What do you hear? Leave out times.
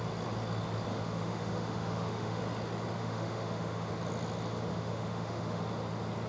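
Distant train approaching.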